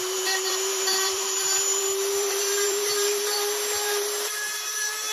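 Dremel rotary tool with a sanding drum running with a steady whine while it grinds along the edge of a kydex holster, smoothing the rough cut edges. The motor pitch steps up a little about four and a half seconds in.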